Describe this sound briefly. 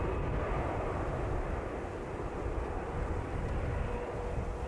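Boeing 767-300 airliner's jet engines, a loud steady low rumble, as the airliner comes in to land.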